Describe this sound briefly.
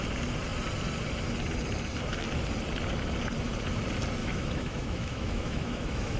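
Wind rushing over an action camera's microphone on a mountain bike ride, with tyres rolling on rough trail and the bike giving many small knocks and rattles.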